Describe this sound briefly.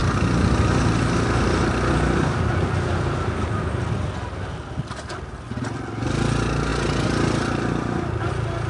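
Small single-cylinder Honda Cub 125 motorcycle engine and exhaust while riding, with wind noise. The engine note falls away several times and picks up again as the throttle is closed and reopened.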